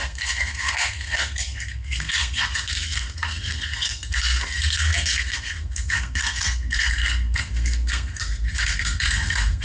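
Small metal wire-puzzle chain and pieces clinking and scraping against a cardboard packaging insert as they are worked free by hand: irregular light clicks and rustles throughout.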